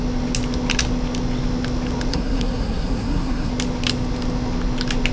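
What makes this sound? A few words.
tape peeling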